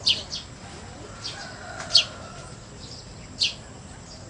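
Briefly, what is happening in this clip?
Bird chirping.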